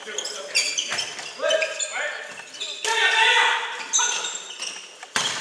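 Volleyball players' shoes squeaking on the sports hall floor as they move through a rally, mixed with players' shouted calls, in a reverberant gym. A single sharp smack of the ball comes near the end.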